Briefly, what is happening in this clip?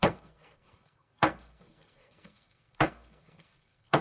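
A cleaver chopping raw bone-in chicken on a thick wooden chopping block.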